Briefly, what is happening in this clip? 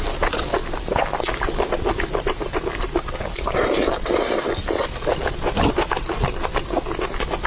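Close-miked eating sounds: soft, wet chewing of rice and saucy scrambled-egg stir-fry, with a wooden spoon scraping and stirring against the bowl.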